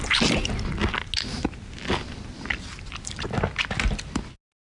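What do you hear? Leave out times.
Close-up eating sounds of a person biting and chewing crunchy food.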